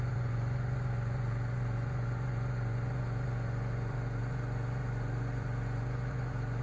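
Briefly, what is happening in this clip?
Triumph Bonneville T120 parallel-twin motorcycle engine running steadily under way, heard from the bike with road and wind noise.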